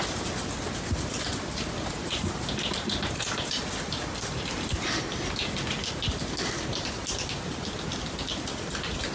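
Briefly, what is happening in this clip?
Pine marten eating honey-coated nuts from a plate.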